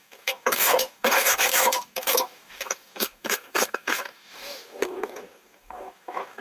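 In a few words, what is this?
handling noise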